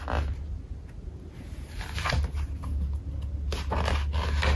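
Pages of a picture book being turned and handled: a few soft paper rustles, with a sharper flick of a page near the end, over a low steady hum.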